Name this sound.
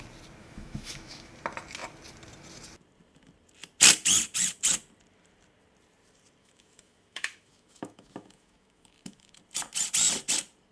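electric screwdriver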